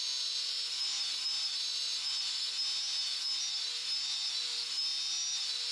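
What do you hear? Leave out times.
Electric angle grinder with a cup brush running steadily at speed, scrubbing tarnish off an acid-treated metal buckle held against the brush.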